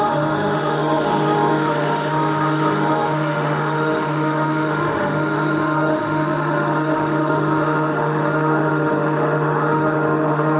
Middleton Light Railway - Middleton Light Railway 1758
The worlds oldest working railway